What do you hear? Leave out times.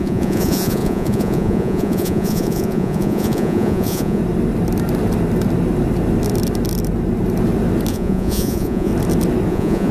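Cabin noise of a Boeing 737-400 taxiing onto the runway: its CFM56-3 turbofans at idle give a steady hum with a few held low tones, heard inside the cabin over the wing. Scattered brief clicks and rattles come and go over it.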